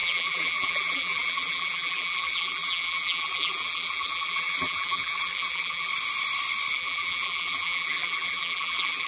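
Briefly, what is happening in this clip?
Dense chorus of forest insects ringing steadily in several high, sustained tones.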